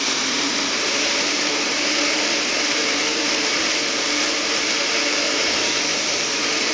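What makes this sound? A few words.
wet vacuum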